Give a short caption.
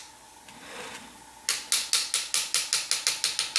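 Hand engraving.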